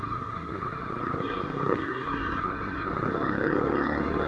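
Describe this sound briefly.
Motorcycle engine running steadily in traffic, with wind and road noise.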